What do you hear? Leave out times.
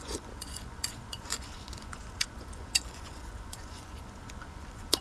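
A spoon clinking and scraping against a ceramic bowl as the last of the porridge is spooned up: many small sharp clicks.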